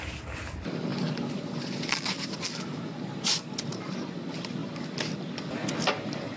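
Plastic masking film rustling under a hand and masking tape being pulled off the roll and pressed down, with several short sharp tape rips over a steady shop background noise.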